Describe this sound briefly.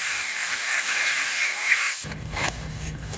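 Flood coolant spraying from the CNC mill's nozzles onto the aluminum part.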